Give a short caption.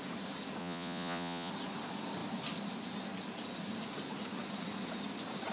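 Steady, high-pitched chorus of insects, shimmering slightly.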